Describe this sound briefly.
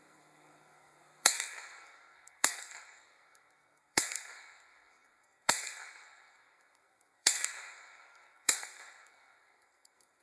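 A scoped rifle fired about fifteen times, each shot trailing off in an echo.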